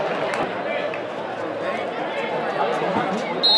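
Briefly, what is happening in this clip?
Live pitch-side sound of an amateur football match: players and spectators shouting and calling over a steady outdoor background.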